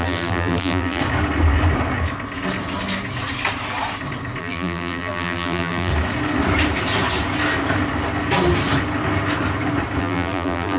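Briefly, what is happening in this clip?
Bendix 7128 washing machine mid-wash, its drum turning the load through water over a steady motor hum.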